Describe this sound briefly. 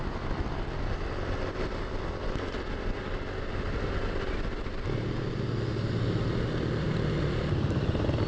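A motorcycle engine runs while riding in city traffic, under loud rushing wind and road noise on the microphone.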